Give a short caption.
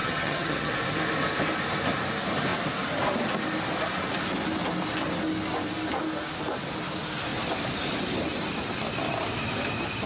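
Steam locomotive passing at close range, its wheels clattering on the rails.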